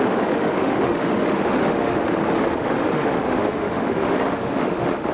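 Steady wind rush buffeting the microphone of a camera on a moving vehicle, over the rumble of traffic on the road.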